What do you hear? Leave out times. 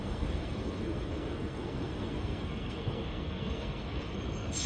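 A train rolling on the rails with a steady low rumble, broken by about five brief high-pitched wheel screeches spread through it.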